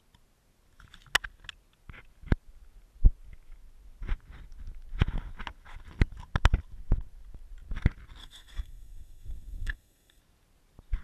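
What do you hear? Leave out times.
Handling noise on the camera's own microphone.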